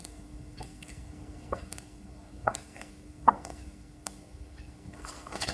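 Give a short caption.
Pages of a large art book being turned by hand: scattered light clicks and ticks of paper.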